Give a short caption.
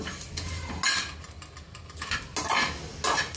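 Steel spoon stirring and scraping cumin and coriander seeds around a dry steel pan while they roast, a run of irregular metal scrapes and clinks.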